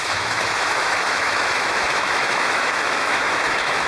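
Concert-hall audience applauding steadily, a dense even clapping.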